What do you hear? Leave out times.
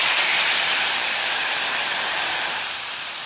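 Meat sizzling on a hot grill.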